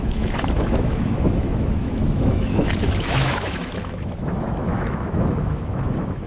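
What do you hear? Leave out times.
Small sea waves sloshing and splashing against a camera held at the water's surface, with wind buffeting the microphone.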